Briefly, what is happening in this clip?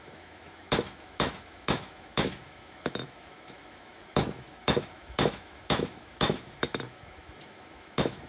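Hand hammer striking red-hot coil-spring steel on a round steel anvil block.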